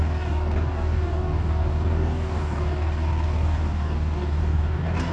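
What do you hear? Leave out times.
Kubota mini excavator's diesel engine running steadily under work, with a whine from the hydraulics that comes and goes as the controls are worked.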